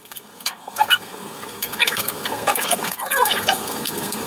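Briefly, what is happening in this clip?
Rapid, irregular metallic clinks and clatter of hand tools and air-tool fittings being handled, in sped-up footage.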